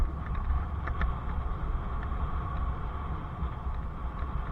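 Wind buffeting a helmet camera's microphone while cycling along a paved road, a steady low rumble with riding noise under it. A few faint ticks come in the first second or so.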